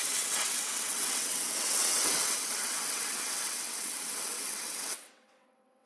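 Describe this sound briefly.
Compressed-air blow gun blasting a fresh MIG tack weld on sheet steel to cool it so the metal doesn't warp.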